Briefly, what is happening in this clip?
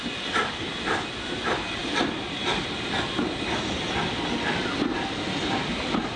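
Steam train pulling out.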